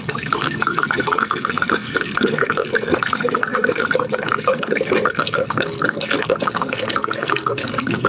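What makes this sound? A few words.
pouring water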